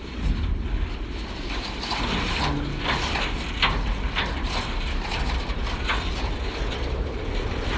4 channel contact microphone recording of a soccer field safety net. Irregular impact of the wind moves the net and it's support poles, resulting in rustling and metallic sounds. Recorded with ZOOM H5.
22 April, 16:20